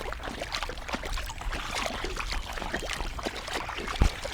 inside the pool, mariborski otok - whirl ... in pool